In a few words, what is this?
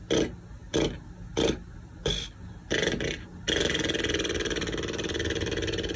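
breathing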